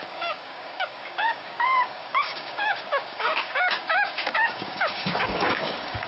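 Two-week-old Pomeranian puppy squeaking: a quick string of short, high squeaks that rise and fall, two or three a second. A brief, louder rustle comes about five and a half seconds in.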